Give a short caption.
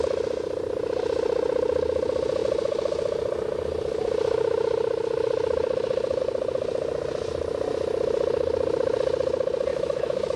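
Steady droning hum of a sendaren, the mica-strip hummer bow on a large Javanese kite, vibrating in the wind as the kite flies. It holds one steady low note, swelling and easing a little in loudness.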